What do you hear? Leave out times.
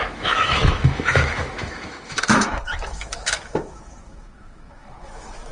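Whippet moving about and breathing.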